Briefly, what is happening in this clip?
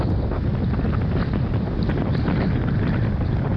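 Wind buffeting the microphone as a snowboard rides fast through deep powder snow, with the hiss and crackle of the board and snow spray over a steady low rumble.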